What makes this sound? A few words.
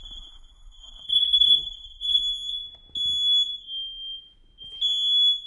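smoke alarm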